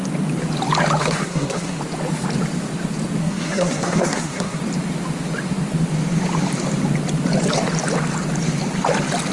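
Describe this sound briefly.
Kayak moving on a creek, with irregular splashes and drips from paddle strokes over a steady low rumble.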